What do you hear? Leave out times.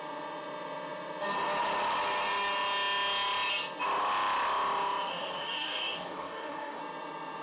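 CNC milling machine's spindle and end mill cutting into a plastic wire spool wound with brass wire.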